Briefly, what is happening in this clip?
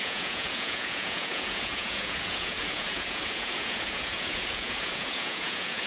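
Small forest stream rushing and splashing over stones and roots, a steady rush of running water.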